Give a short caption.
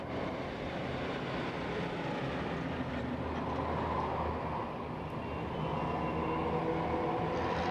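Diesel street tram running on its rails: a steady rumble with wheel clatter over the track and short horn-like toots now and then.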